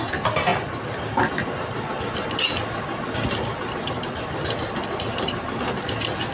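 Metal spatula stirring and scraping chopped dates as they roast in ghee in a metal kadhai, with scattered clicks and knocks of the spatula against the pan, the loudest a little under three seconds in, over a low steady hiss.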